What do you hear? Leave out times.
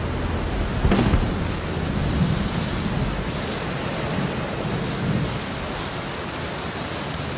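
Thunder rumbling over steady rain.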